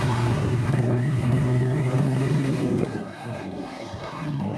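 Motorcycle engine running with a steady low hum that drops away sharply about three seconds in, leaving quieter road noise.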